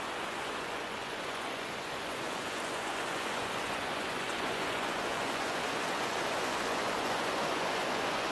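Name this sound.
sprinkler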